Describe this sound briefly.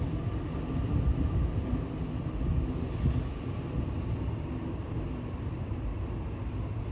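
Sydney Trains Waratah double-deck electric train rolling past on the tracks with a steady rumble.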